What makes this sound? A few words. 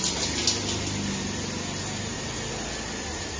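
splashing water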